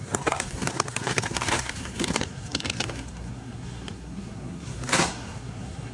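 Steady hum of supermarket refrigerated display cases, with a shopping cart rattling for a few seconds as it is pushed along, then one short, louder noise near the end.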